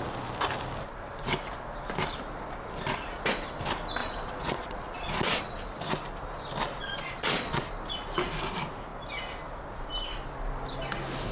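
Chef's knife chopping a roasted green pepper on a wooden cutting board: irregular knocks of the blade on the board, roughly one a second.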